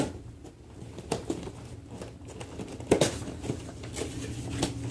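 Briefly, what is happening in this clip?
Scattered rustles, crinkles and light clicks of action-figure packaging, cardboard boxes and plastic trays, being handled and opened.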